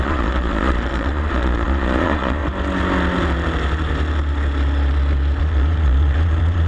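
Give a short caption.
Racing hydroplane's engine running hard at speed, heard onboard with wind and water rush over the hull.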